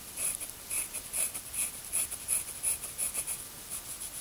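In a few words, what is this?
pencil on paper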